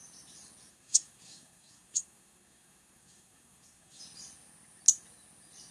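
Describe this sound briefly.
Blood-breasted flowerpecker (cabai gunung) giving sharp, very high, thin chip calls and short chittering runs in irregular bursts.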